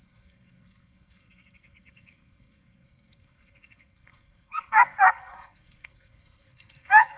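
Hunting dog barking during a hare hunt: quiet at first, then three quick barks about four seconds in and two more near the end.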